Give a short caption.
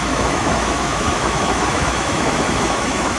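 Motorcycle engine running steadily while the bike is ridden along, with wind and road noise.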